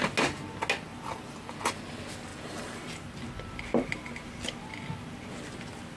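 A few sharp, light clicks and ticks of handling small tools: a small plastic tool case clicked open, then metal taps as a tool works at the impact driver's hammer housing.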